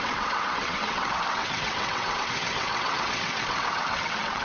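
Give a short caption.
Detroit Diesel 6-71 two-stroke diesel running steadily while it warms up after starting.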